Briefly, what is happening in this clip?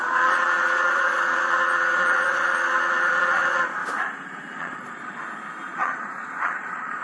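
Sound decoder of a Bachmann HO-scale ALCO steam locomotive, played through the model's small speaker.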